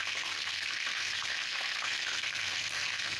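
Chickpea koftas deep-frying in hot ghee, a steady sizzle full of fine crackles.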